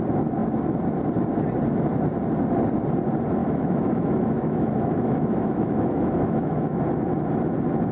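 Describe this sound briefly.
Steady cabin noise of a Boeing 737-800 in cruise: the CFM56-7B turbofan engines and the airflow over the fuselage make an even, unchanging rush.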